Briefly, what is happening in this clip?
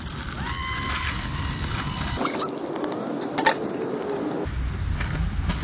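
Skateboard wheels rolling on concrete, with sharp clacks of boards popping and hitting ledges, in several short clips cut together.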